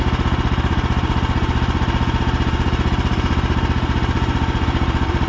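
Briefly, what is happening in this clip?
Woodland Mills HM130MAX portable band sawmill's gas engine running steadily.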